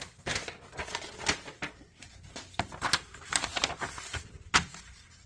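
Handling noise: a sheet of paper rustling and a run of light, irregular clicks and taps as the paper and the small pocket knife are picked up and set for a cut.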